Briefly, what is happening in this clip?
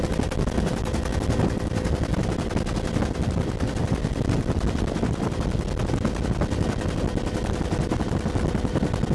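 Bell UH-1 Huey helicopter in flight, heard from inside the cabin: the steady, rapid beat of its two-blade main rotor, loud and unbroken, with a faint steady whine underneath.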